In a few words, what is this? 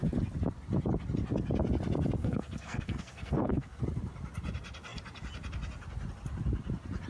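dog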